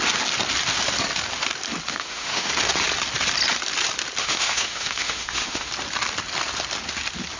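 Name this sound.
plastic wrapper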